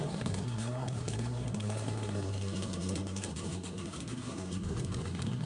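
Nissan 370Z's 3.7-litre V6, newly turbocharged, running loud and steady just after its first start on a base-map tune.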